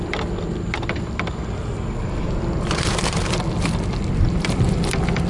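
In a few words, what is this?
fish handling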